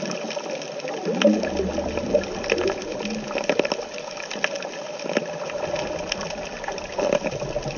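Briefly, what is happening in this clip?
Underwater sound of a scuba dive, heard through a camera housing.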